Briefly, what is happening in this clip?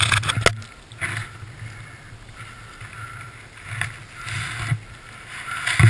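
A small snow-covered conifer being dragged and broken off a stuck snowmobile: rustling of branches and snow, with a few sharp cracks.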